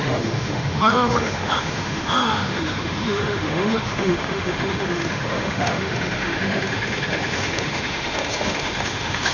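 Voices talking over a steady background hum of the car on the move.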